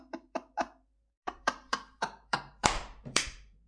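A man laughing in short bursts, then, after a brief cut-out in the audio, a quick run of sharp hand claps, about five a second, the last ones loudest.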